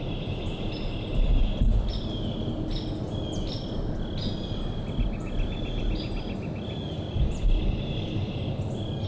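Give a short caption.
Outdoor ambience at a woodland field edge: a steady, high, pulsing chirping chorus with short high calls scattered through it. Low rumbling bumps on the microphone come and go, loudest at several moments in the first three quarters.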